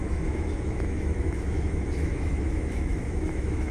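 Steady low hum and rumble inside a Kone elevator car with its doors closed, with a faint steady high tone over it.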